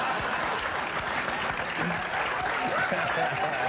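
Studio audience laughing and applauding, with laughter and voices from the stage mixed in.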